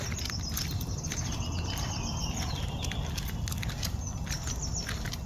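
Footsteps of a person and a leashed dog on brick paving: irregular sharp clicks of shoes and claws over a low steady rumble. Faint high bird chirps now and then.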